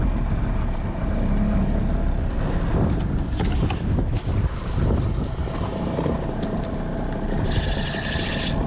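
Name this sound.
outboard motor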